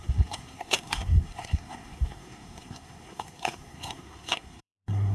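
An alpaca chewing close up, a faint, irregular run of crunchy clicks and ticks with a few soft low thumps.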